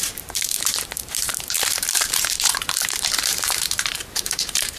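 Foil wrapper of a Pokémon trading-card booster pack crinkling in the hands as it is opened, a dense run of quick, sharp crackles.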